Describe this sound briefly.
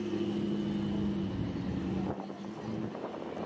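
Sports car engines revving and accelerating away, one car after another. Several rises in engine pitch are heard as the cars pull off.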